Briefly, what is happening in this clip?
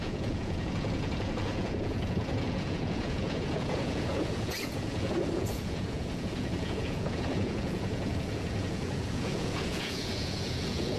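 Cab of a 1943 Davenport-built steam locomotive running along the line: the steady rumble and clatter of the train on the track, with a few sharp clicks.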